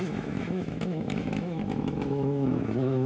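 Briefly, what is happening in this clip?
R5 rally cars' turbocharged 1.6-litre four-cylinder engines at full throttle, revving hard and shifting gears, the pitch dropping at each upshift and climbing again as several cars pass.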